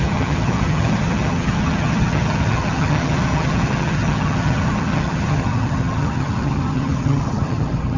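Inside the cabin of a 2022 Volkswagen Golf R (Mk8) on the move: a steady low rumble of its turbocharged 2.0-litre four-cylinder engine and road noise, easing off slightly near the end.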